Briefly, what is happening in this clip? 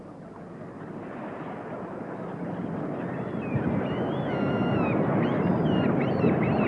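A dense, massed chorus of birds calling with goose-like honks, many short calls overlapping.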